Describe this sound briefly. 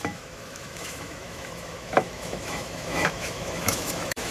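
Remanufactured brake caliper being fitted by hand over a rear brake rotor, knocking and clicking against the bracket and disc: a few scattered light metal clicks.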